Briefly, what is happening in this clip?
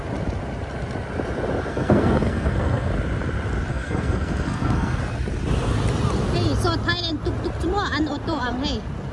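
Motorbike riding through city traffic: engine and road rumble with wind on the microphone.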